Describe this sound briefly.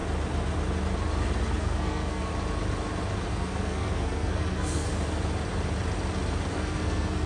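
Scania V8 truck engine on an open straight pipe running at low revs with a deep, steady drone, mixed with the diesel of a working wheel loader.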